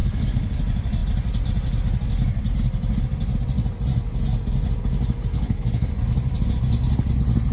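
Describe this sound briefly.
Big-block Chevrolet V8 idling steadily.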